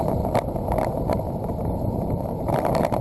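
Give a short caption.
Steady, muffled rushing noise of a bicycle riding along a wet road, picked up by a handlebar-mounted camera: wind buffeting the microphone together with tyre noise on the wet tarmac.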